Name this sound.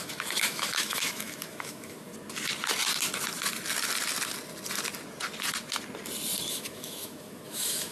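plastic bag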